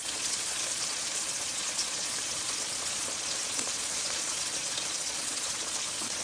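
Flour-dredged chicken breasts frying in hot vegetable oil in a pan: a steady sizzle with fine crackles and pops.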